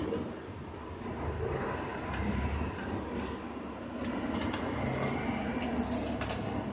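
A line being marked along the metal body of a stock motorcycle exhaust, heard as scratchy rubbing strokes, with several sharper strokes in the second half. This is the reference line drawn before the exhaust is cut.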